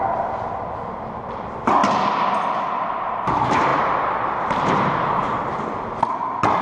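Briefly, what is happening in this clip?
Racquetball rally.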